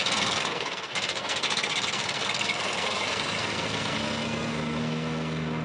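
Airboat's engine and air propeller running as the boat moves across shallow water: a loud, steady roar that starts suddenly, with a low steady hum coming in about four seconds in.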